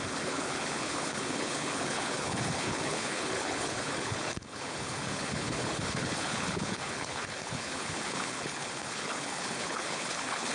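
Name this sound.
rain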